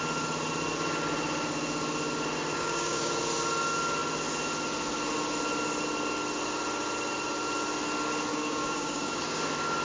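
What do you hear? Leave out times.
Aerosol can filling line machinery running steadily.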